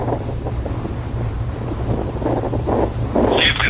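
A steady low rumble. A faint voice, band-limited like a radio or phone line, comes in near the end.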